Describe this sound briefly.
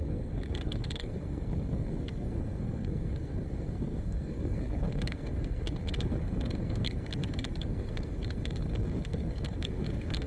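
Loud wind buffeting the microphone of a kite buggy's onboard camera as the buggy rolls across the beach, with irregular clusters of clicks and rattles from the buggy.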